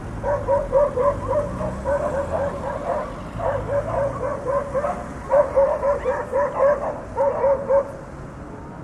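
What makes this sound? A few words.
dog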